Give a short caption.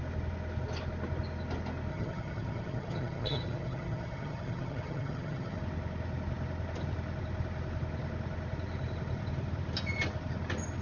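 Vehicle engine idling steadily, a low even hum.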